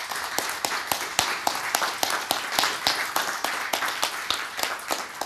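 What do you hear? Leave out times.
Audience applauding, many hands clapping at once.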